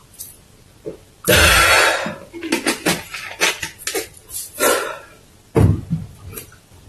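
A loud breathy exhale after a swig of fizzy cola, fading over most of a second. Then the screw cap of a plastic soda bottle is twisted shut with a run of small clicks, and a single knock follows a couple of seconds later.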